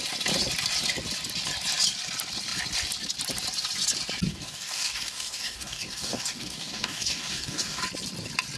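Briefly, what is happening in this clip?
Water splashing and dripping off a fishing net as its catch of small fish, crabs and eels is shaken out into a metal basin floating in shallow water, with many small patters and ticks throughout.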